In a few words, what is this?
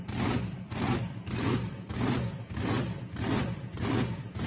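boat engine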